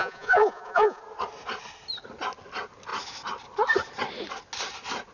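Black-and-tan coonhound barking treed: two short falling barks half a second apart near the start and another about three and a half seconds in, with fast rhythmic panting, about four breaths a second, between them.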